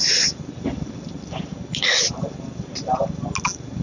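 A person sniffling through the nose: a few short, faint sniffs, the loudest about two seconds in.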